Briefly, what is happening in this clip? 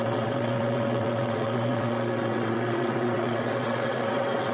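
Metal lathe running with a steady hum.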